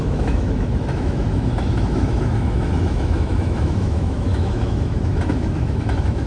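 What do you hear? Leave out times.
A train rolling steadily past at close range, its wheels clacking over rail joints.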